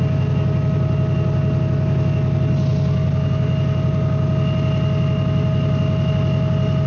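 Diesel train engine running steadily close by: a low, even throb with several steady whining tones above it. A brief hiss about three seconds in.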